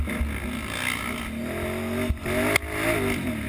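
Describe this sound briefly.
Utility ATV engine revving up and falling back again and again as it is ridden hard over a rough trail, with scattered knocks and clatter from the machine over bumps.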